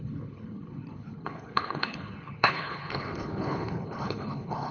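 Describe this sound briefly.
Light clicks and clinks of steel tweezers and a glass beaker being handled on a lab bench.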